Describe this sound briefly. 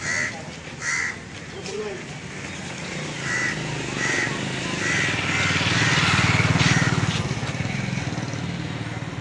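A bird gives several short calls.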